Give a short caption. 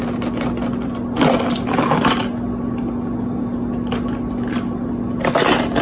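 Steady hum of a box fan with scattered small clicks and handling noises.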